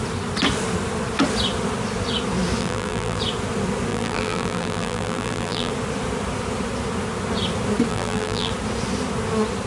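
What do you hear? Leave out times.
Honeybees from a package buzzing in a steady swarm hum as they are shaken out into the hive.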